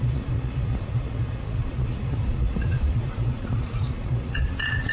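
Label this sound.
drinking glass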